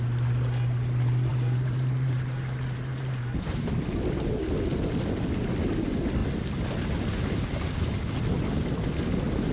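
Wind buffeting the microphone and water washing along the hull of a small wooden sailboat under sail. For the first three and a half seconds a steady low hum sits over it, then the sound changes abruptly to a denser, gustier rush of wind and water.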